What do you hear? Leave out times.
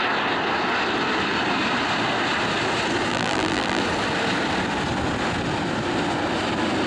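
Boeing 787-8 Dreamliner's twin turbofan engines at approach power as the airliner passes low on final approach.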